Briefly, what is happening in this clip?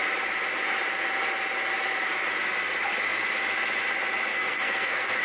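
Tractor engine running steadily under load while pulling a disc through the soil, heard from inside the cab as an even drone with a faint steady whine.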